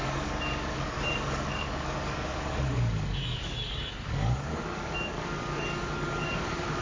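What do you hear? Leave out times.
Kubota DC-70 combine harvester's diesel engine running as the machine travels on its rubber tracks.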